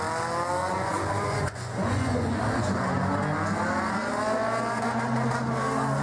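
Several compact race cars' engines revving and running together, their pitches climbing and falling as the cars accelerate and lift. There is a brief dropout about one and a half seconds in.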